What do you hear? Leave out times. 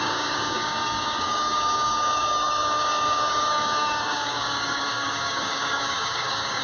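Cordless drill-driver running steadily at a constant pitch as a 3 mm metal drill bit bores a hole into a split bamboo slat.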